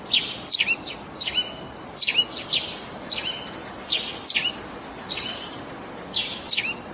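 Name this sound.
bird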